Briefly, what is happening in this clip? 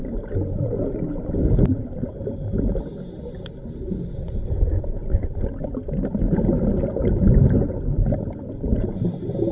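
Scuba diver breathing through a regulator, heard underwater.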